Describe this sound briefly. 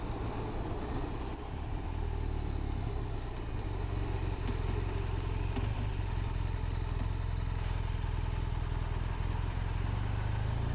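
BMW R1200RT motorcycle's flat-twin boxer engine running on the road, with wind rush.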